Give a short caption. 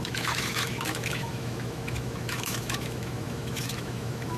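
Hands handling a cup of coffee and its plastic stir straw: a few scattered clicks and taps with light liquid drips.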